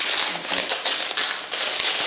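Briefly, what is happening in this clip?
Plastic film wrapping crinkling and tearing as it is pulled off a small package by hand.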